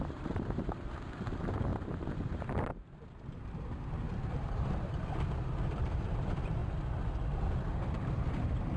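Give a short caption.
A vehicle driving on a rough unpaved gravel road, heard from inside the cabin as a steady engine and road rumble.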